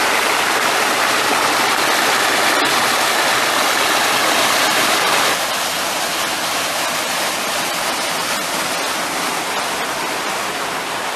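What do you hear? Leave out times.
Running water of a creek and a small waterfall pouring into a rock pool, a steady rushing hiss.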